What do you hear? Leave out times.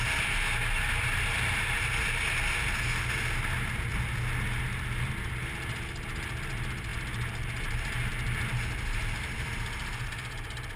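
A motorcycle engine running under a rush of wind over a helmet-mounted microphone, the wind noise easing as the bike slows.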